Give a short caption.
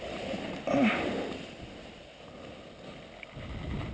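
Handling noise from a handheld camera being moved around inside a Jeep Wrangler's cabin: uneven rustling and rubbing.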